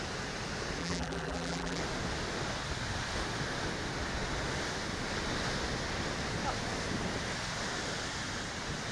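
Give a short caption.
Heavy ocean surf breaking over rocks and churning into foam: a continuous dense rush of water that swells in loudness a couple of times.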